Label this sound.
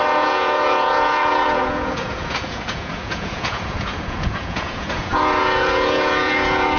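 train horn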